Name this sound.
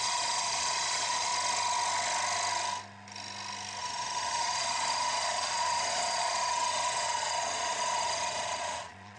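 lathe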